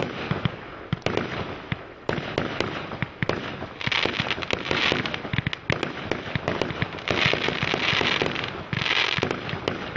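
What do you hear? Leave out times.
A 100-shot, 2 cm bore fireworks cake (Enigma "Dubai") firing. A few single shots come first.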